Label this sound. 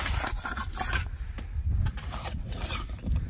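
scraping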